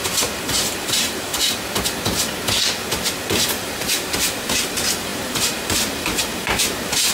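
A damp paper towel dabbed and rubbed over a smooth puzzle piece covered in painter's tape, spreading a thin layer of light blue paint and sealing the tape edges: quiet, irregular soft taps and scuffs, a few each second.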